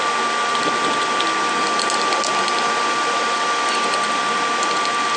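A few light clicks and taps of a screwdriver working on the screws that hold the compressor motor in its plastic housing, mostly near the start and about two seconds in, over a steady hiss with a thin, steady high tone.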